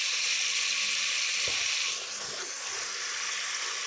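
Crushed garlic and cumin seeds sizzling in hot oil in a metal pot: a steady hiss that drops in level about two seconds in. A single light knock near the middle.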